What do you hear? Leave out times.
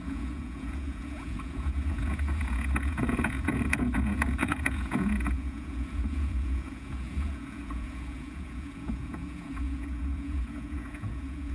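Wind buffeting the microphone and water rushing and hissing along the hull of a sport sailboat sailing fast.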